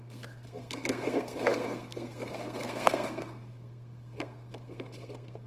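Pringles crisps rattling and clicking in their cardboard tube as a hand rummages in it and pulls chips out, a dense clatter for about four seconds, then one more click a second later. A steady low hum runs underneath.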